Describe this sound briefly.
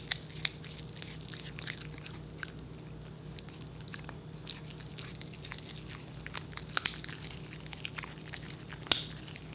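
A Pembroke Welsh Corgi chewing a dried beef pizzle (bully) stick.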